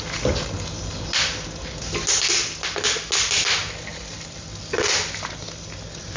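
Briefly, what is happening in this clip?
Kitchen clatter at a stainless steel stockpot: irregular sharp knocks and clinks of a wooden cutting board and utensils against the pot as sliced pork sausage goes into the steaming broth, over a steady low hum.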